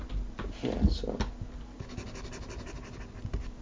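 Stylus scratching and tapping on a graphics tablet in short, irregular strokes with small clicks, busiest about a second in.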